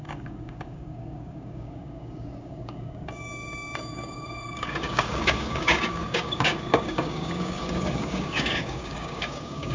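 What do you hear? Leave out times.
Toy LEGO train running on plastic track with a steady motor hum.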